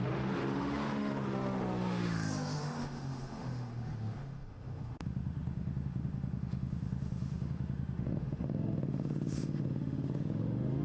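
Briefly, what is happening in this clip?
Suzuki TL1000S motorcycle's 996 cc 90-degree V-twin through its exhaust, accelerating hard through several gears, the pitch climbing and dropping back at each shift.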